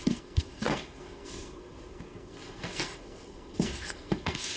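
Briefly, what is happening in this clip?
Old hardcover books being handled: paper and covers rustling and swishing.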